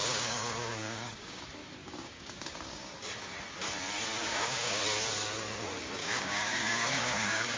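Vintage Honda motocross bikes racing past, engines revving up and down as the riders change throttle. The sound dips about a second in, then grows louder again as a bike comes close near the end.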